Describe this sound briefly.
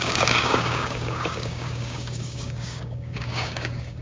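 Hands crushing and crumbling soft chalk blocks coated in powder and glitter, making dry crunching and scraping.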